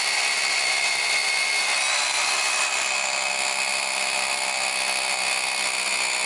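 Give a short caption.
Two SDS-plus rotary hammers, a DeWalt DCH273 cordless and a Makita HR2470 corded, hammer-drilling into a concrete block: a loud, steady motor whine over rapid hammering.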